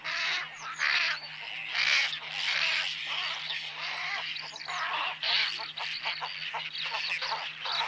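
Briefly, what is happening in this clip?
A large flock of birds calling continuously.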